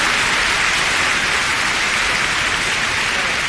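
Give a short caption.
Large hall audience applauding.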